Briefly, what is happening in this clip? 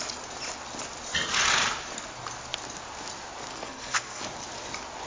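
A horse's hooves striking the dirt footing of an indoor arena, an uneven run of knocks as the horse is worked up toward a trot.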